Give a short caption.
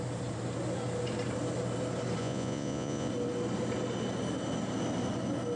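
Transtech Artic low-floor tram passing slowly on the rails.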